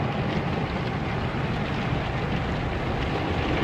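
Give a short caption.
Automatic car wash heard from inside a truck cab: cloth brushes scrubbing over the windshield and water and soap spraying on the glass, a loud steady rush of noise.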